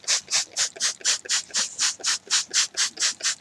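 Trigger spray bottle of plain water spritzing rapidly and steadily, about four sprays a second, wetting down a curly human-hair wig.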